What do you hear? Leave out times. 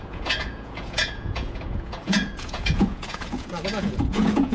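Knocks and clatter of building work at a concrete column's metal formwork, with men's voices.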